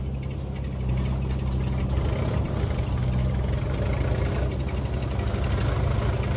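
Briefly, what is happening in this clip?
Diesel tractor engines idling close by: a steady low drone whose note shifts a few times.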